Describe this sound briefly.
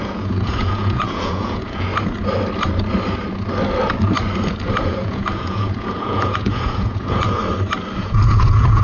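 Mountain bike being ridden in a cross-country race: low wind and riding rumble on the camera microphone mixed with the rattle and clicking of the bike over the ground.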